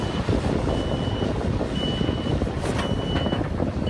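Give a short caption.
Large SANY hydraulic excavator's diesel engine running under load as its bucket works broken sandstone.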